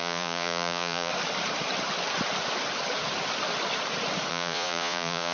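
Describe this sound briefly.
Shallow man-made rocky stream, water rushing and splashing over stones in a steady, unbroken rush.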